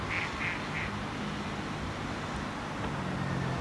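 A duck quacking faintly three times in quick succession in the first second, over a low steady hum.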